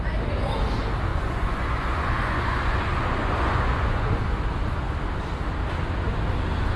cologne, altstadtufer, unter deutzer brücke
unter der deutzer bücke, mittags, fahrzeuge und strassenbahnüberfahrt
soundmap nrw: social ambiences/ listen to the people - in & outdoor nearfield recordings
29 December 2008